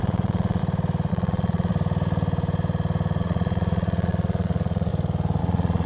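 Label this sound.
tractor engine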